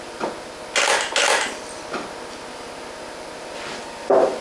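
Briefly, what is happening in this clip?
Camera shutter firing.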